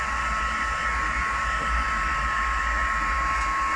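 Craft heat gun running steadily, blowing hot air to dry the paint on a glass jar: an even rush of air with a constant high whine.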